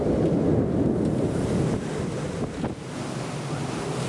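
Gusty wind buffeting the microphone, a heavy rumbling noise that is strongest in the first couple of seconds and then eases to a steadier rush.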